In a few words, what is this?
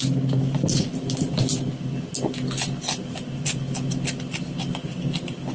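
eating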